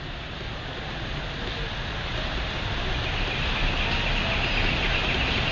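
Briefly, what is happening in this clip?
Outdoor forest ambience fading in and growing louder.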